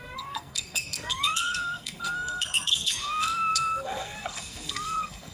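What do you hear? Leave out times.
Infant macaque crying.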